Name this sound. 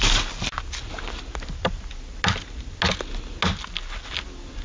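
saw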